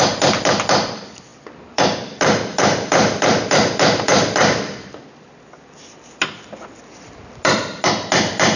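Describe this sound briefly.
Hammer tapping quickly on a steel chisel, metal on metal with a ringing tone, in four runs of rapid strikes separated by short pauses. The chisel tip is being driven around the rim of a subframe crossmember bushing to work its seal out of the aluminum subframe.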